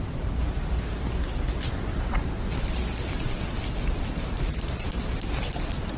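Light ticking and tapping of soap-making utensils, thickest in the middle, as soap batter is poured into a plastic squeeze bottle and a spatula works in a glass beaker. A low steady hum runs under it.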